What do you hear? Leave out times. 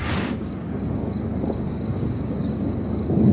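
Outdoor storm sound under a severe thunderstorm.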